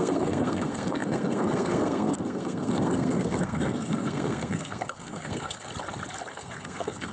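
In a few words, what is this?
water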